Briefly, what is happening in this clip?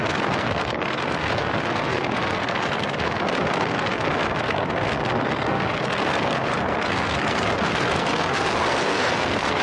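BMW motorcycle riding up a gravel mountain track: a steady rush of wind on the camera microphone over the running engine.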